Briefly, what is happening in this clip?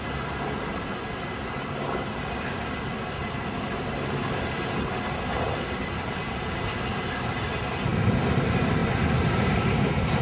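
Passenger train running along the line, its wheel and rail noise heard through an open carriage window.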